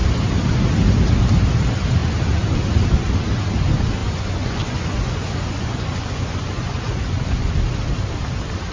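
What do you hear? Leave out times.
Steady rain falling.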